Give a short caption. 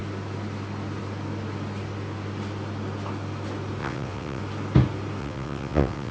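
Steady low hum of a running kitchen appliance or fan.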